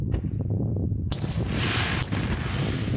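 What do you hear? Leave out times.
Daytime aerial fireworks going off in quick succession.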